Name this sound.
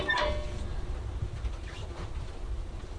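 electrical panel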